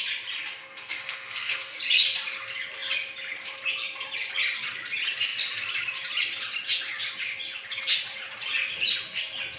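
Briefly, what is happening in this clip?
A flock of budgerigars calling.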